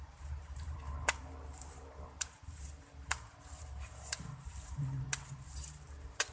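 Wet brick clay being pressed and smoothed by hand into a wooden brick mould, with soft wiping and squelching, sharp ticks about once a second, and a steady low hum underneath.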